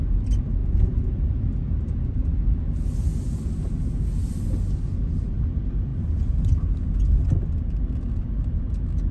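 Steady low rumble of a car driving on a snow-covered road, heard from inside the cabin: engine and tyre noise. A few faint clicks, and a brief hiss about two and a half seconds in.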